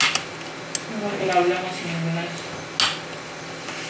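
Two small, sharp clicks, one just after the start and one about three seconds in: a pry tool popping press-fit flex-cable connectors off a smartphone's logic board as the rear camera connectors are disconnected.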